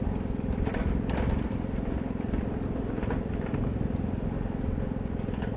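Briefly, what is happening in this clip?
Ride-on miniature train running along its track: a steady engine drone with the rumble of the cars, and irregular sharp clicks from the wheels on the rails.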